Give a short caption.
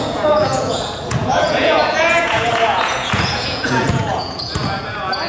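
Basketball bouncing on a hardwood gym floor, repeated thuds that echo around a large hall, amid players' voices.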